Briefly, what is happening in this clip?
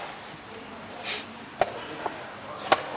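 Wooden chess pieces set down on a wooden board and a chess clock's button pressed during quick play: four sharp clicks and knocks.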